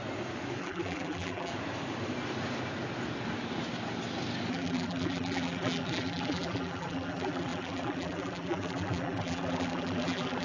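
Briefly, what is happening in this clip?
Freight train rolling past with steel wheels clacking over the rail joints.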